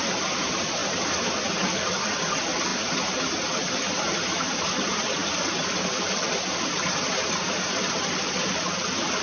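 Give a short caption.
Shallow stony stream flowing.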